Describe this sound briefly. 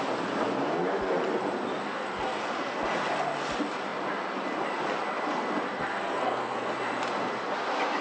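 Continuous machinery noise of a car assembly plant.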